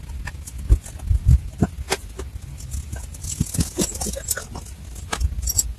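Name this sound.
electric chainsaw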